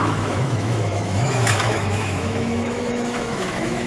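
Small electric motors of 1/24 scale slot cars whirring steadily as they lap the track, with a single sharp click about one and a half seconds in.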